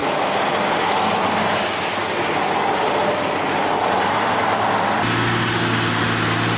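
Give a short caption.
Tatrapan 6x6 armoured vehicle's diesel engine running as it drives off-road, in several clips that cut abruptly from one to the next, some with a steady low engine hum.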